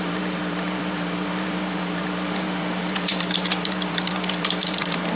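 Typing on a computer keyboard: a quick run of keystrokes starting a little past halfway and stopping just before the end, over a steady low hum.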